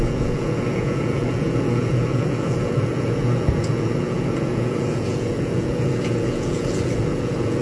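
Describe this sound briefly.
A steady low mechanical hum with a couple of faint, sharp clicks.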